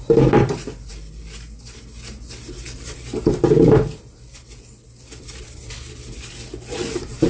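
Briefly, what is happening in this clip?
Cloth and thinner scrubbing grime off a fan's base.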